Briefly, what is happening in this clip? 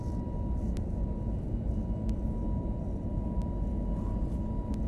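Jet engines of an Airbus A320-family airliner climbing after takeoff, heard inside the cabin: a steady deep rumble with a thin steady whine on top.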